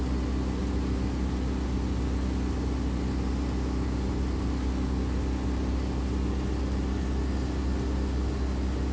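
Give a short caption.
Vehicle driving on a gravel road, heard from inside the cabin: a steady low drone of engine and tyre noise.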